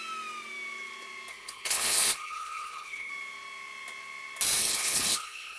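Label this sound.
welding torch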